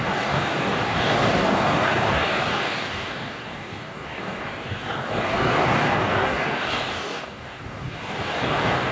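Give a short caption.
Ocean surf.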